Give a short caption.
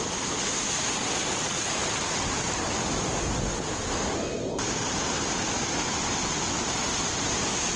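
Ocean surf rushing and breaking around the wading camera, with wind on the microphone.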